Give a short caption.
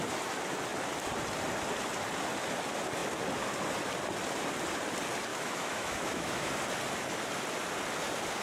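Fast, swollen mountain river rushing in white water over rocks: a steady, loud, unbroken rush.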